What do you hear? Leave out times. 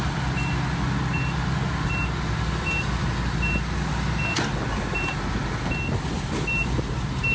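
Heavy diesel earthmoving machinery working.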